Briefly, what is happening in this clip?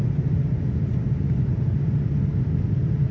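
Airliner cabin noise: a steady, even rumble of the engines and airflow, with a faint steady hum above it.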